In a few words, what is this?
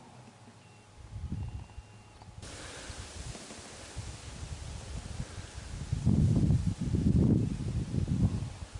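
wind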